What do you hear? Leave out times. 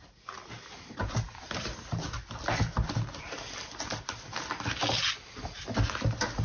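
Plastic vacuum-seal bag material rustling and crinkling as it is handled and fed into a portable vacuum sealer, with scattered clicks and knocks from the sealer's parts being set in place.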